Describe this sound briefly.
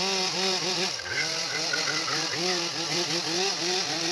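Two-stroke chainsaw cutting into a log.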